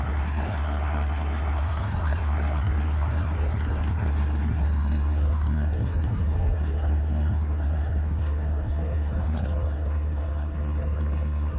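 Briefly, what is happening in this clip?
The three-cylinder 2.4-litre diesel engine of a 1959 Fordson Dexta tractor, running steadily with a strong low hum as the tractor pulls a two-furrow mounted plough.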